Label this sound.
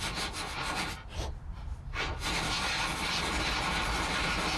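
ratchet wrench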